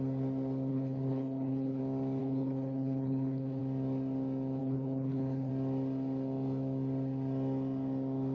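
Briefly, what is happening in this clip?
Cessna 402's twin piston engines and propellers droning steadily at climb power, heard from inside the cabin just after takeoff, with a strong low hum and a steady stack of engine tones above it.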